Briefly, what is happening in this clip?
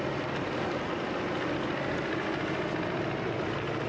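A ship's diesel engine running at a steady speed: a constant low hum whose pitch barely changes.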